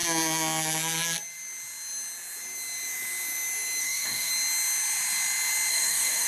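Proxxon MSG electric carver with its chisel in wood, making a hard, evenly pitched buzz. About one and a half seconds in, the chisel is lifted clear and the carver runs free with a steady high whine.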